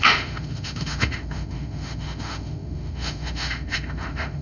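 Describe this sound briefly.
Small kitchen knife slicing fresh strawberries on a cutting board: two runs of quick small scrapes and ticks as the blade goes through the fruit.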